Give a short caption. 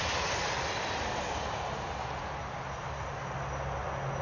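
Two coupled TGV Duplex high-speed trainsets passing at speed: a loud rushing of air and wheels on rail with a faint whine.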